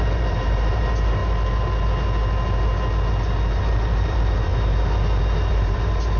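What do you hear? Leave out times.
EMD SD40-2 diesel-electric locomotives, each with a 16-cylinder turbocharged EMD 645 engine, passing close by at low speed with a deep, steady engine rumble.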